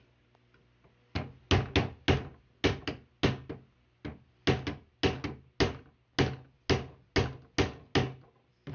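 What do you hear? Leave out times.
Hammer blows on a steel tool wedged under an old trunk's metal latch: a run of about six sharp strikes, a short pause.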